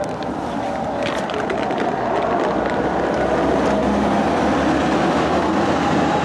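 Street traffic noise, steady, swelling about halfway through as a vehicle passes.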